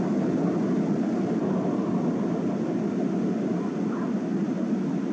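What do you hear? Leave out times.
River water rushing over a low concrete step, a steady, loud whitewater rush.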